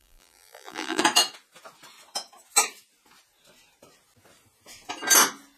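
Steel round-tube frame of an adjustable weight bench clanking and rattling as its backrest is moved: a cluster of clanks about a second in, a sharp clink near three seconds, and the loudest clank a little after five seconds.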